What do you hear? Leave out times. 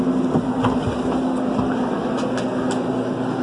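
Steady low mechanical hum with a haze of background noise and a few faint light clicks.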